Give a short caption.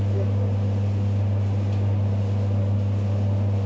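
Inside a moving ЭД9Э AC electric multiple unit: a loud, steady low electrical hum from the train's traction equipment, over the running noise of the train.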